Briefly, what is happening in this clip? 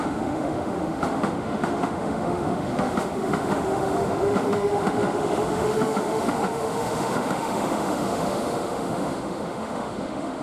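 Keihan limited express electric train pulling out of the station. Its traction motors whine, rising in pitch as it accelerates, and its wheels clatter over the rail joints.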